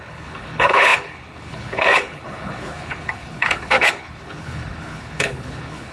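Steel scribe scratching along sheet-metal auto body panels in a series of short, sharp strokes, about one a second, marking the cut line where a new rocker/quarter panel section overlaps the old metal.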